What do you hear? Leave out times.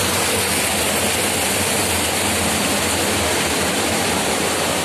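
Small waterfall and stream rushing steadily over boulders: an even, continuous rush of water.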